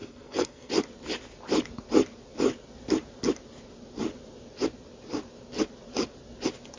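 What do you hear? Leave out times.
Fine-tipped black marker scratching short, quick strokes on drawing-pad paper to draw twigs.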